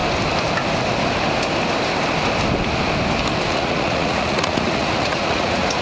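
Severe thunderstorm: strong wind and heavy rain making a steady, loud rush, with a few scattered small ticks of drops or hailstones striking.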